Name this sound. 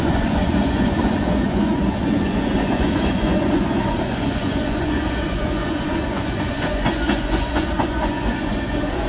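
freight train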